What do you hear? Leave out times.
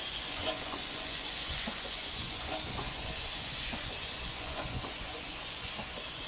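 A reversible steam engine running on compressed air: a steady hiss of exhausting air with regular pulses from the cylinders and light clicks from the valve gear.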